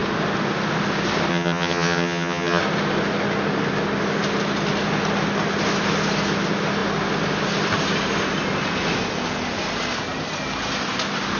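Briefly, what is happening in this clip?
Demolition excavator running steadily while its hydraulic concrete crusher chews through a car-park wall, with occasional crunching of concrete and debris falling.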